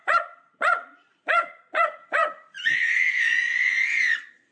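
Dog barking in quick, sharp yaps, six in the first two and a half seconds, then one long high-pitched cry lasting about a second and a half.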